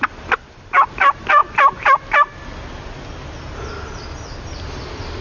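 Wild turkey calling: about five sharp clucks, then a loud run of six yelps about four a second, stopping about two and a half seconds in.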